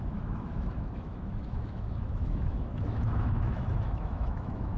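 Wind buffeting the microphone as a low, uneven rumble that swells about three seconds in, over the wash of small waves on the shoreline.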